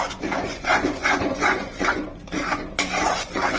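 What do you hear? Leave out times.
Metal spatula stirring and scraping egg bhurji around a metal kadhai.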